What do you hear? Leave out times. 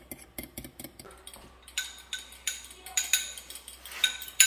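A metal fork whisking eggs in a bowl.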